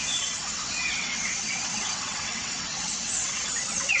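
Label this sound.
birds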